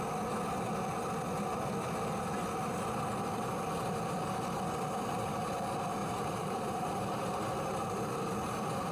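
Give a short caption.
Electric air blower forcing air through a pipe into a forge fire, running steadily at a constant pitch.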